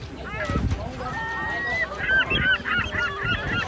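Birds calling: a few scattered calls and one held note, then a fast run of loud, repeated calls through the second half.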